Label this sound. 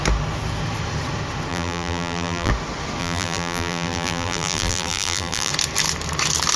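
foil wrapper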